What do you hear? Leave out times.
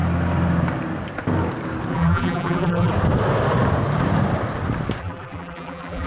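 Mitsubishi Pajero SUV engine pulling under load through mud.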